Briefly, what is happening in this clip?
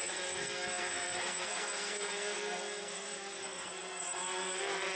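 Walkera Hoten-X quadcopter's four brushless motors and propellers whirring, the pitch wavering as the throttle changes.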